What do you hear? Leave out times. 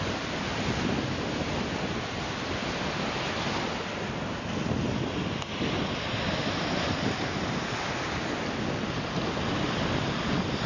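Waves on a large freshwater lake breaking and washing onto a sandy beach, a steady surging rush, with wind buffeting the microphone.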